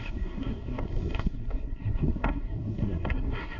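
Airflow buffeting the microphone of a selfie-stick action camera on a tandem paraglider in flight, a loud gusty rumble, with a few short sharp clicks scattered through it.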